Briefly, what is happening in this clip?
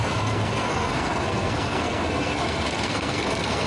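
Chain lift of the Storm Chaser RMC hybrid roller coaster hauling a train up the lift hill: a steady mechanical running and clatter from the chain and lift machinery.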